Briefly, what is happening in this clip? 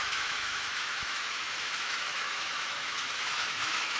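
Many battery-powered Takara Tomy Plarail toy trains running at once on plastic track: a steady, dense whirring clatter of small motors and wheels, with scattered clicks.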